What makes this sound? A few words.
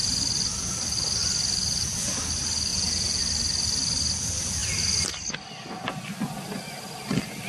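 insect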